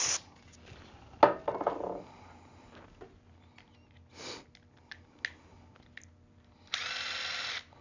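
Two short hisses of an aerosol degreaser sprayed onto a microfiber rag to clean a screw's threads, then near the end a small power driver whirring steadily for under a second.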